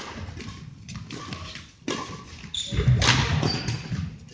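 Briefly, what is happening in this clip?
Badminton doubles rally: rackets striking the shuttlecock and players' footsteps on the court.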